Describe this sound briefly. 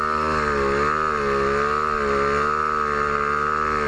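Snow machine's engine driven through deep powder.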